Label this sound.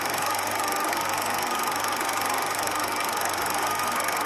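machine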